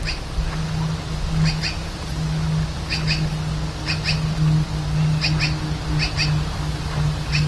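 An animal calling repeatedly in short, high double notes, seven in all about a second or so apart, over a steady low hum.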